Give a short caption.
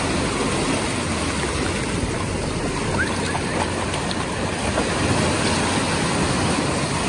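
Small waves breaking and washing over shallow water at the shoreline: a steady rush of surf, with wind rumbling on the microphone.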